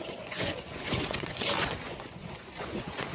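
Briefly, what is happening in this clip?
Young chickens.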